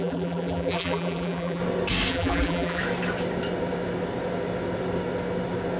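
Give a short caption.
Railcar toilet flushing.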